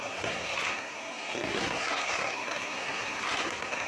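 Electric hand mixer running steadily, its twin beaters whipping a frothy ice-cream powder mix with ice water in a plastic bowl. Three sharp knocks, about a second and a half apart, as the beaters strike the side of the bowl.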